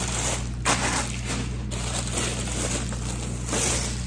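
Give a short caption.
Clear plastic bag wrapping crinkling and rustling as a boot is handled and pulled out of it, with a couple of sharper rustles.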